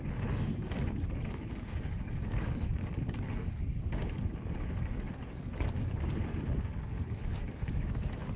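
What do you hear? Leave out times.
Wind buffeting the microphone of a camera riding on a mountain bike as it rolls down a dirt trail, with tyre rumble and occasional knocks and rattles of the bike over bumps.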